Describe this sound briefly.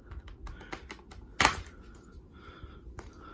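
Plastic DVD and Blu-ray cases being handled, giving scattered light clicks and taps.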